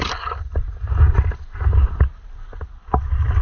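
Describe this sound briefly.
Footsteps along a woodland dirt path and leaves and branches brushing against clothing and a body-worn action camera, with a low rumble from the camera jostling and a few sharp snaps or knocks.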